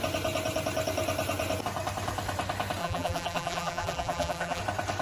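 Compressor of a paint-spraying rig running steadily with a rapid, even pulse, driving a hand spray gun on a hose.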